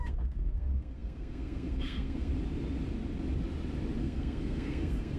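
Steady low rumble and rush of air as an engineless SZD-50 Puchacz two-seat glider accelerates and climbs on a winch launch. A few short high squeaks come through about two seconds in and near the end.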